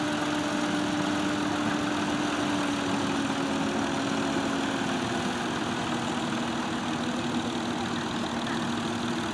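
Several tractor engines running at low revs as the tractors drive slowly past. A steady hum drops slightly in pitch about halfway through.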